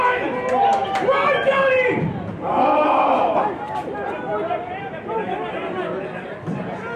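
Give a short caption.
Several voices shouting during open play in a rugby sevens match.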